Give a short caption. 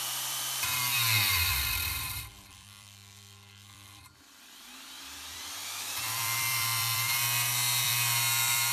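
Parkside PGS 500 A1 500 W die grinder whining as it spins a polishing wheel on a steel bar.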